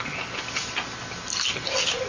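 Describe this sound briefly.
Close-miked chewing of battered fried food: irregular crunches and wet mouth clicks, over a faint steady hum.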